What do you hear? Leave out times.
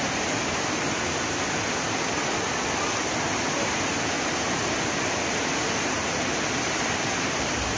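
Heavy rain as a steady, even hiss, with no single drops or changes standing out.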